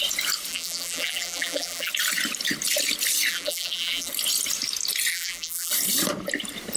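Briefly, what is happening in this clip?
Handheld shower sprayer rinsing hair over a salon shampoo basin, water spraying onto the head and splashing into the sink.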